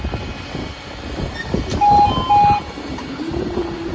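Level crossing barriers starting to rise: two short, clear beeps about two seconds in, then the barrier machinery's motor starts a steady hum about a second later as the booms lift. Low rumble and wind noise run underneath.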